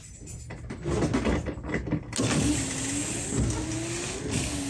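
A click about two seconds in, then the Mk2 VW Golf's electric fuel pump whirring steadily as it primes with the key switched to ignition position one. A few light knocks come through over the whir.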